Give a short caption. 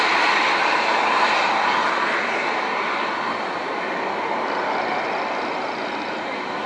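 Ooty toy train coaches rolling along metre-gauge track on a curve.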